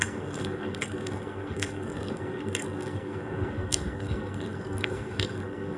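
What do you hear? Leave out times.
Someone eating spiced rice with a metal spoon: scattered sharp clicks of spoon and chewing over a steady low hum.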